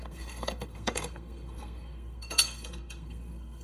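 A few light clicks and taps of a kitchen utensil against a ceramic plate as burger patties are set onto their buns, the sharpest about two and a half seconds in.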